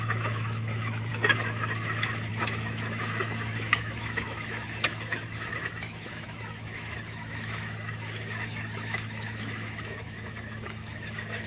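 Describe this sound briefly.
Weight sled loaded with about 460 lb of plates scraping and rattling over asphalt as it is pushed uphill, with occasional sharp clanks. It grows fainter as it moves away, over a steady low hum.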